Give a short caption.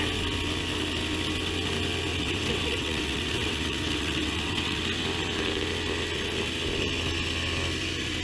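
Steady mechanical running noise from a small engine or motor: a constant low hum with an even hiss above it, and a few faint knocks.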